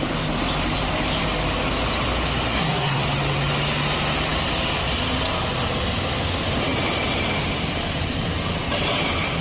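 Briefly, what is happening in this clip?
Heavy diesel machinery running: a SANY SY225 crawler excavator's engine and hydraulics working alongside tipper dump truck engines, a loud steady rumble that does not let up.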